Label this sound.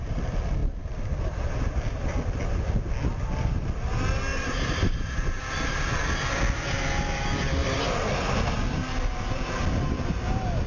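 snowmobile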